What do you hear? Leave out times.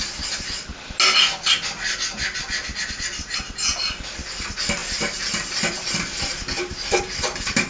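Fork whisking pancake batter in a bowl, quick repeated scraping strokes against the bowl.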